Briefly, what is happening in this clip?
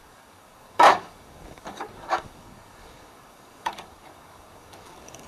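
Small metal antenna parts (radial rods, nuts, a wrench) clinking and knocking against each other and a plastic tabletop as they are picked up and fitted.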